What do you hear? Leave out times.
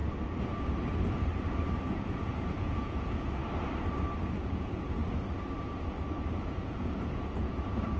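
Keihan commuter train running at speed, heard from inside the passenger car: a steady running rumble with a thin constant whine above it and an occasional knock from the wheels.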